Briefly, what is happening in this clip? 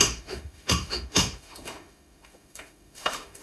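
Irregular metallic clicks and knocks from a KTM 1190 RC8 R cylinder head being forced loose by hand.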